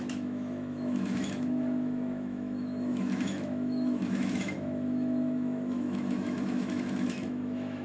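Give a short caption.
Juki industrial sewing machine humming steadily.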